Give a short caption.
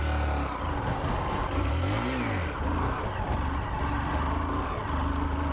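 Honda Fan 125 single-cylinder four-stroke motorcycle engine held at steady revs with the throttle blipped up and back down a couple of times, while the bike is ridden in a tight wheelie circle.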